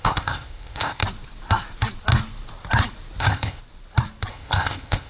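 Boxing-gloved fists pounding a large rubber tyre lying on the ground: an uneven run of dull thuds, two or three a second, with one much louder hit a little over two seconds in.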